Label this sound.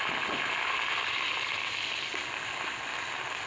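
frying onions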